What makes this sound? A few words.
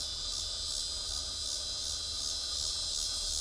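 cicada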